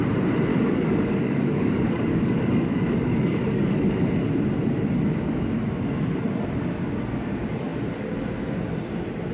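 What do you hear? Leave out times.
New York City subway Q train entering the station.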